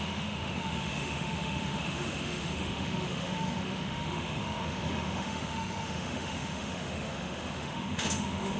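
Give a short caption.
Hitachi crawler excavator's diesel engine running steadily under work, with a steady whine over the engine note. Two sharp knocks.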